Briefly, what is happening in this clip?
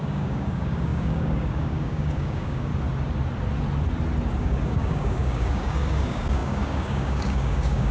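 Street traffic in a city.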